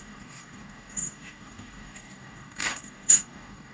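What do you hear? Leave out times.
A few faint, light metallic clicks and clinks, irregularly spaced, some with a brief high ring.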